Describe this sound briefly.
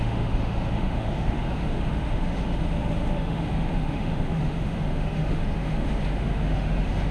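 LiAZ bus engine running with a steady low drone whose pitch shifts a little.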